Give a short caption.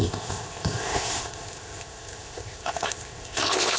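A black drum released over the side of a kayak.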